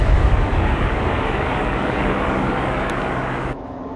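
A loud, low rumble with a wash of noise over it, like distant traffic or an aircraft over a city, fading slowly. It cuts off abruptly near the end, leaving a quieter steady low hum.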